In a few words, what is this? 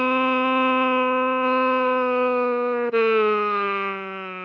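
hoot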